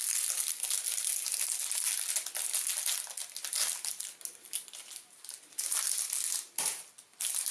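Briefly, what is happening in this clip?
Crinkly wrappers being twisted open and crumpled as Raffaello coconut sweets are unwrapped, an irregular crackling with a few short pauses.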